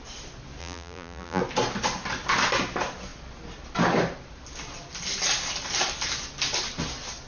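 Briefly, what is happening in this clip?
Hockey trading card packs being opened and the cards handled by hand: pack wrappers crinkling and cards sliding and clicking against each other, in irregular bursts of rustling.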